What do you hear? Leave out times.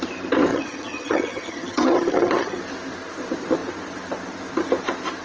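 Scattered light knocks and clicks.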